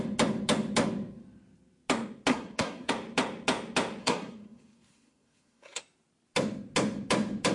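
Ball-peen hammer striking the end of a Dana 44 front axle's stub shaft, metal on metal, to drive it out of the spindle. Three runs of quick ringing blows, about four a second, with short pauses between the runs.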